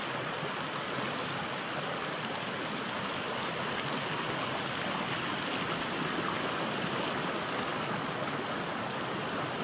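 River water flowing, a steady, unbroken rushing.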